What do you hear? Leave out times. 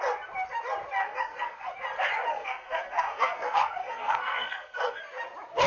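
A large pack of kennelled shelter dogs barking and yelping all at once, a dense overlapping chorus of barks.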